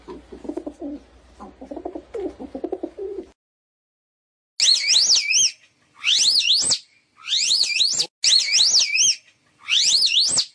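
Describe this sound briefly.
Pigeons cooing over a low steady hum.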